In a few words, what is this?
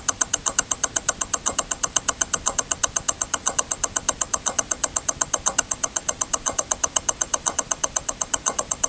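watch movement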